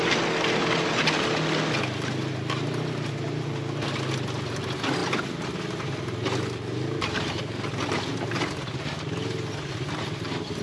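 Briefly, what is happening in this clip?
Polaris RZR side-by-side engine running under way, heard from inside the open cab.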